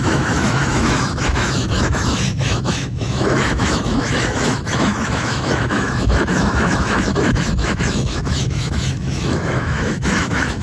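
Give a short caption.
Plastic bristle brush scrubbing briskly over wet marine vinyl boat seat upholstery, working mildew stain remover into it: a continuous scratchy scrubbing made of many quick, uneven strokes.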